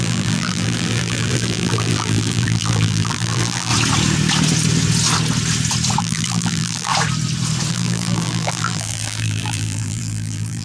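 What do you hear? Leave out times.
Water trickling and splashing as tilapia are scooped from a shallow pond with a hand net.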